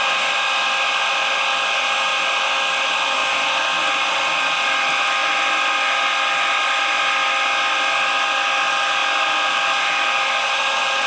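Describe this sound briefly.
Cincinnati milling machine's spindle running with a steady whine while a drill bores into the workpiece under flood coolant.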